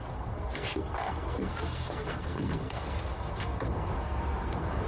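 A few sharp clicks and knocks of parts being handled in a car's engine bay, over a steady low hum.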